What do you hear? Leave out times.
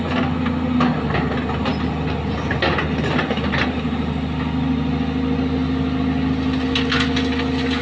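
Kobelco hydraulic excavator's diesel engine running steadily as it digs sand and swings to load a dump truck, with a few short sharp clanks and scrapes.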